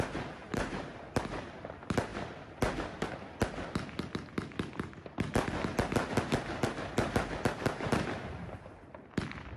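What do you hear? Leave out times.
Argento 'Walküre' 131-shot fan-fired firework cake (20–30 mm calibres) firing in full swing.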